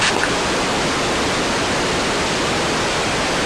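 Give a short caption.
Short spritzes from a finger-pump spray bottle of peroxide being sprayed onto hair.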